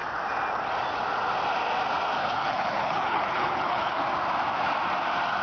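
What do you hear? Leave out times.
Steady noise of highway traffic passing close by, a continuous tyre hiss that swells and eases a little.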